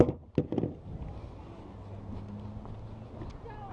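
Three sharp knocks within the first second as fishing gear and a plastic bucket are handled, then a quieter stretch of outdoor background with a faint low hum.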